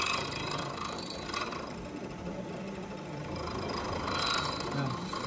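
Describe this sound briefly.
End mill on a milling machine cutting into a crankshaft counterweight, trimming it to clear the piston.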